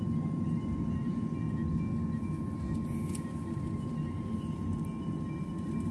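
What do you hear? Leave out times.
Steady low rumble of a Boeing 737-900ER cabin on the ground before takeoff, with a thin steady whine over it and a few light clicks.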